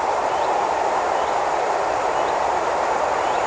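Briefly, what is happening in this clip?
Distant rumble of an approaching Bombardier Traxx electric locomotive and its train, a steady noise slowly growing louder.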